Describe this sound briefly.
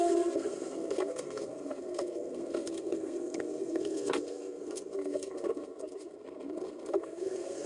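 Hand-held heat gun blowing, in two bursts.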